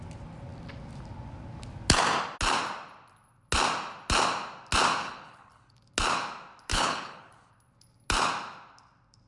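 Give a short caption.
Rifle fired one shot at a time on an indoor range.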